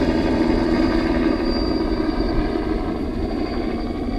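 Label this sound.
engine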